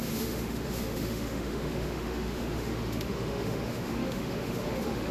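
Taiwan Railway EMU3000 electric multiple unit pulling into the platform and slowing to a stop: a steady low rumble of wheels and running gear with faint hum tones from the train.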